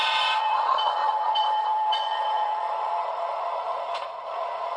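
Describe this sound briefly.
MTH ProtoSound 2.0 sound system in an O-scale SD40-2 diesel model, playing a steady diesel engine drone from the model's onboard speaker.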